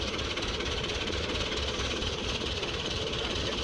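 FIAT 640 tractor's diesel engine running steadily, with an even, rapid clatter.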